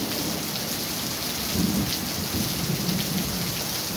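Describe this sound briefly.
Heavy rain pouring steadily onto a street during a thunderstorm.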